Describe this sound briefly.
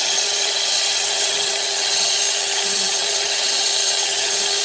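CNC router spindle running at a steady high pitch while its small bit carves grooves into a wooden board, over a constant hiss of cutting.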